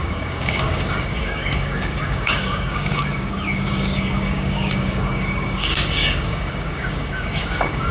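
Two sharp clicks a few seconds apart: the blades of forged slipjoint pocketknives snapping into the open position against their backsprings.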